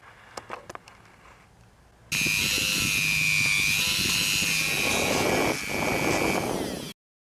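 Handheld rotary tool running at high speed with a steady high whine, its bit grinding a hollow into a fishing lure's wooden body. It starts suddenly about two seconds in and cuts off abruptly near the end, after a few faint clicks.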